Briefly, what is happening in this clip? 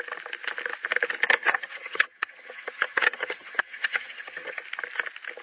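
Muffled water noise and many small clicks picked up by an underwater camera in a stream.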